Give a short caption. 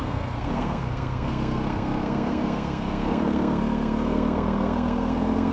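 KTM motorcycle engine running while the bike is ridden, its pitch dropping and climbing again and again with throttle and gear changes.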